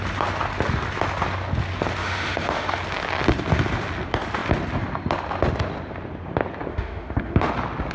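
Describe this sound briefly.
Fireworks going off: an unbroken run of irregular bangs and pops, some much louder than the rest, with many smaller pops between them.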